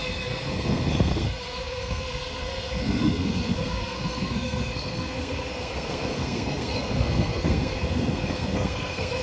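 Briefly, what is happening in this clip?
Container wagons of a long freight train rolling past at speed, the wheels clattering over the rail joints in a continuous rumble.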